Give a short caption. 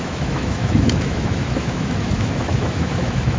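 Heavy rain falling steadily, with low rumbles of thunder rolling underneath.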